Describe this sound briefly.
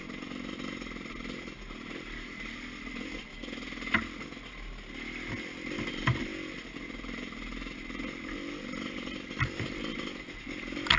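Off-road motorcycle engine running at low trail speed, heard from the bike itself.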